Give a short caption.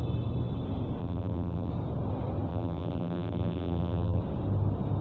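Steady low rumble and hiss of background room noise with a faint hum, unchanging throughout.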